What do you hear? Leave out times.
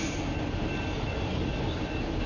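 Empty autorack freight cars rolling past over a grade crossing: a steady low rumble, heard from inside a stopped car. A grade-crossing bell rings faintly at a steady pace over it.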